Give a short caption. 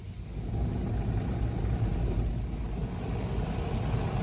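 WashTec SoftCare Prevo rollover car wash heard from inside the car's cabin: a steady low rumble of the machine working over the car, with water and foam washing across the glass.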